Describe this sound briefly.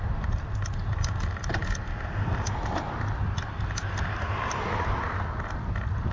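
Steady wind and road rumble from riding a bicycle, with frequent small rattles and clicks from the bike.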